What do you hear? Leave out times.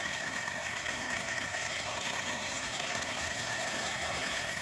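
The 3D-printed magnet rotor of a hall-sensor-triggered pulse motor spinning fast.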